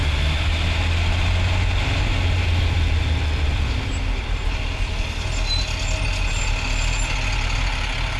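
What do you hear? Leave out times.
Motorcycle riding in traffic: steady engine and wind noise.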